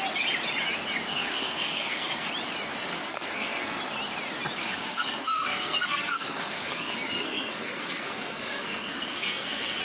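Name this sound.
birds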